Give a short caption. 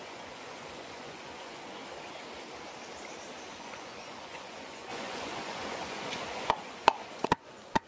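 Stone pestle pounding in a clay mortar, a quick run of sharp knocks crushing garlic and chillies, over the steady rush of a stream.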